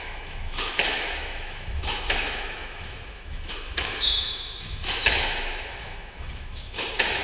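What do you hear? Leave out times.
Squash rally.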